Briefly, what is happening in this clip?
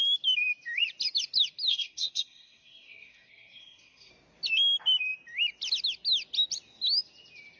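Oriental magpie-robin (kacer) singing.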